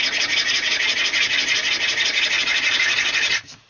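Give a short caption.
Hand file and abrasive block scraping in fast, continuous strokes across the cast-iron soleplate of an old Schuerhoff iron, sped up to double speed.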